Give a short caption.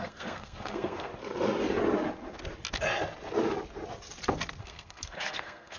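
A person walking through a narrow rock tunnel: footsteps on a gravel and dry-leaf floor with rustling and knocking from a handheld camera, irregular throughout.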